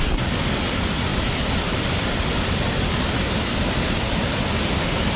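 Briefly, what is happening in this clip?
Steady rushing roar of waterfalls pouring into a lake, heard close up, with wind on the microphone.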